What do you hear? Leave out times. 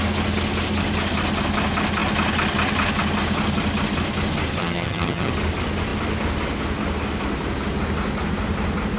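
Mercedes-Benz Atego 2628 mixer truck's diesel engine idling steadily.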